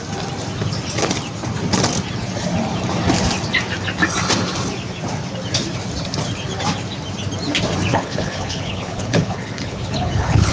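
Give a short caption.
Chickens in a yard: faint clucking from a rooster and other fowl, with scattered short taps and rustling.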